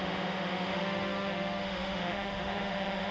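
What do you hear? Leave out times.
DJI Phantom quadcopter's motors and propellers buzzing steadily, heard close up from the camera mounted on the drone in flight. The whine's pitch wavers slightly up and down as the motors change speed to steer.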